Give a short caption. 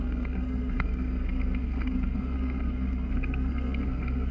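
Polaris ATV engine running steadily as the quad drives along, with no big revving.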